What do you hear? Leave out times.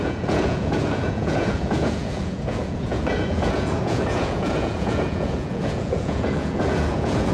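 Covered hopper cars of a BNSF manifest freight train rolling past close by at steady speed: a continuous rumble of steel wheels on rail, broken by frequent clicks as the wheels cross rail joints.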